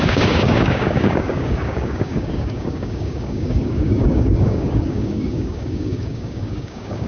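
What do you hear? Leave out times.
Thunderstorm: rain falling under low rolling thunder.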